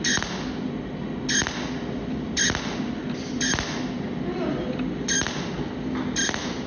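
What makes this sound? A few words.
welding machine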